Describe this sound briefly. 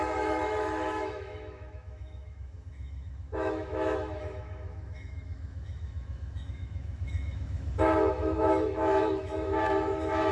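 Amtrak GE P42DC diesel locomotive sounding its multi-chime air horn for a grade crossing.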